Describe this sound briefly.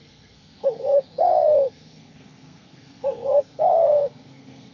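Spotted dove cooing.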